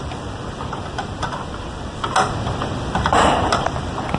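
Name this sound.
lego bricks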